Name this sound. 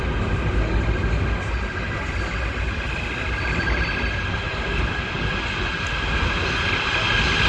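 vehicle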